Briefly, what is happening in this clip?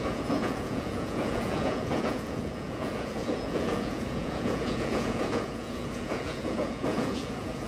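Inside a JR East EV-E301 battery-electric train running at speed. There is a steady rumble of wheels on rail with clickety-clack from the rail joints, and a steady low hum beneath.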